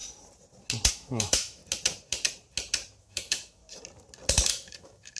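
SKILFUL 7-speed rapid-fire bicycle trigger shifter being worked by hand: a string of sharp, irregularly spaced ratchet clicks as the levers index it through the gears.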